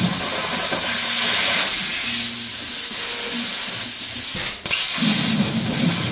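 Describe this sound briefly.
CNC plasma cutting torch cutting 3/16-inch steel plate.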